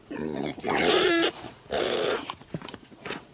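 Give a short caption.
Pigs grunting and squealing.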